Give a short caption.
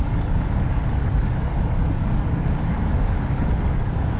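Steady road and traffic noise of a vehicle driving along a city street, heaviest in the low end, with no sharp events.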